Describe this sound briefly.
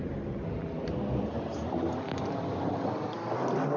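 A metal spoon handles chopped watermelon in a bowl.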